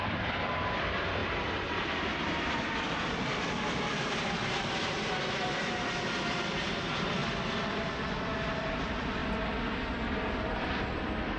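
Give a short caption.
Boeing 777-300ER's twin GE90-115B turbofans at climb thrust just after takeoff, passing overhead. A steady jet rumble with a faint whine that slowly falls in pitch as the airliner moves away.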